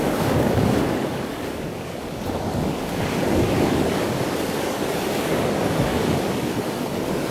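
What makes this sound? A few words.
rushing noise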